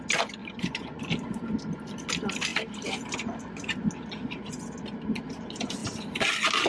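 Cardboard box being handled and pulled open by hand: scattered crackles and clicks of the flaps, with a louder rustling rip about six and a half seconds in.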